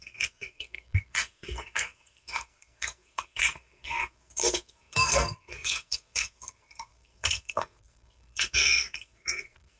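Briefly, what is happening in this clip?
A person chewing and eating ramen noodles close to the microphone: irregular wet mouth smacks and short clicks.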